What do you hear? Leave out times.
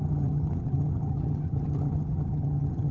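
Cabin drone of a Bombardier Dash 8 Q400 turboprop on final approach with the landing gear down: a loud, steady low engine and propeller hum with a steady higher tone above it.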